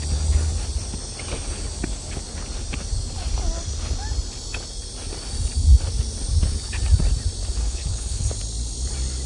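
A steady high insect buzz in summer heat, with footsteps on grass and a dirt path and a few soft knocks, the loudest about five and a half seconds in, over a low rumble.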